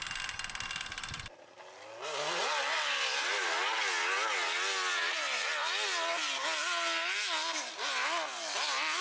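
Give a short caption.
Custom Suzuki RM-Z1000 hill-climb dirt bike.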